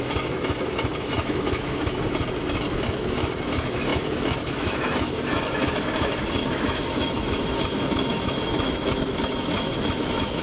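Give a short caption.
Aveling & Porter steam road roller on the move: its steam engine running with a rapid, even beat and the clatter of its gearing.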